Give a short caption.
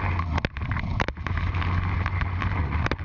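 Honda Rincon 680 ATV's single-cylinder four-stroke engine running under way, its revs rising and falling, with frequent sharp knocks through the run.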